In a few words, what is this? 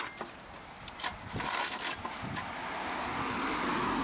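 lawn mower starter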